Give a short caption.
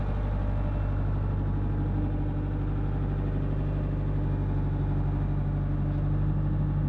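Diesel engine of a small asphalt cold milling machine running steadily, powering the hydraulics for its milling drum and conveyor belt.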